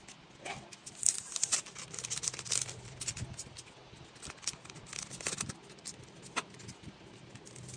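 Photocards in clear plastic sleeves being picked up, shuffled and set down: scattered soft clicks and plastic rustling over a low steady hum.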